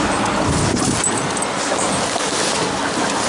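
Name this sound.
wind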